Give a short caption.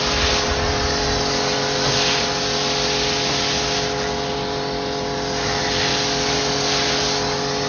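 Pressure washer foam cannon spraying snow foam onto a car: a steady hiss of spray that swells and dips as the lance is swept, over a steady hum.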